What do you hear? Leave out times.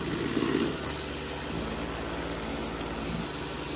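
Pressure washer running steadily, its jet of water spraying against the metal underside of a lawn mower deck, with the spray swelling louder now and then as the wand moves.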